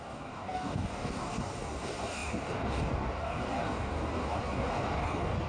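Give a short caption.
JR West 207 series seven-car electric train running through the station at speed without stopping.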